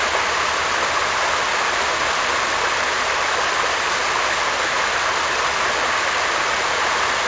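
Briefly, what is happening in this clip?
Shallow creek water running steadily, a constant even rushing wash.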